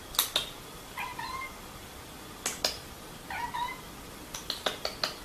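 A cat giving short, quiet meows: two in the middle and a third starting right at the end, with a few sharp clicks in between.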